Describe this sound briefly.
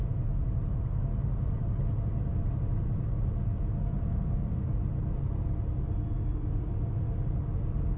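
The Paccar MX13 diesel engine of a 2016 Kenworth T680 semi truck running steadily at highway cruise, heard from inside the cab along with a low rumble of road and tyre noise.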